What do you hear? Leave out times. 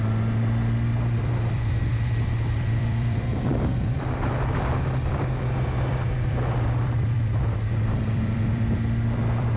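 Sport motorcycle engine heard from the rider's position under a steady rush of wind and road noise.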